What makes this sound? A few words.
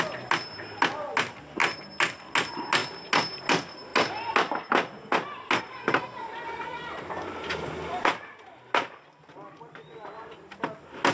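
hammer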